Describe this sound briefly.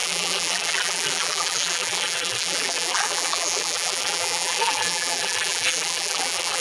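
Steady, high hiss of an insect chorus, with scattered small clicks and rustles.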